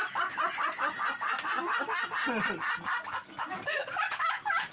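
Several men laughing hard together in rapid, overlapping bursts of laughter.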